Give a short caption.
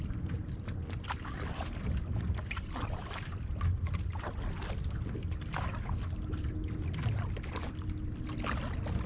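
Water splashing and rushing along an outrigger canoe being paddled.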